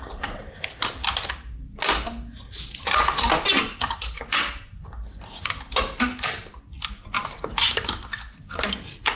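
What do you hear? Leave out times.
Irregular clicks, taps and light knocks from handling a circuit board and acrylic front panel fitted with rows of toggle switches while rubber bands are stretched around them.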